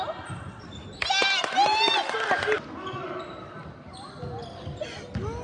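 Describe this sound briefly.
A basketball being dribbled on a gym floor during a game, with shouting voices of players and spectators in the gymnasium.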